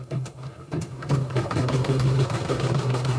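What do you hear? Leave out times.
CNY portable computerized embroidery machine stitching.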